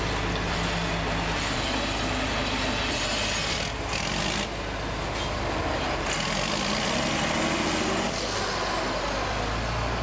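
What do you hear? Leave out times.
Heavy diesel logging machinery running steadily, loud and noisy, with a steady low engine drone.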